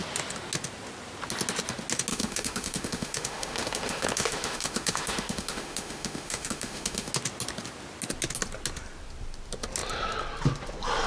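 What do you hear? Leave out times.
Typing on a laptop keyboard.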